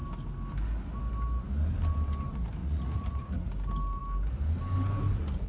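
Reverse alarm of a 2005 GMC C5500 dump truck beeping, a single steady tone about once a second, over the low rumble of the truck's engine as it backs up.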